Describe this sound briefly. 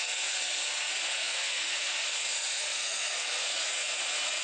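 Handheld embossing heat tool running on its high setting, a steady whoosh of its fan blowing hot air onto a fabric petal to melt and curl the edges.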